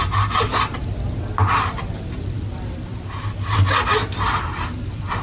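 Kitchen knife slicing raw buffalo meat on a cutting board: short runs of quick rasping strokes, with one sharp knock of the blade on the board a little under one and a half seconds in.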